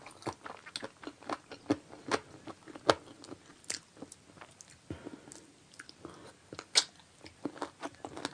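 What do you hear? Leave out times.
Close-miked chewing and biting on chicken feet: irregular sharp clicks throughout.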